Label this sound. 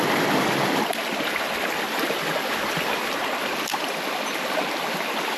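stream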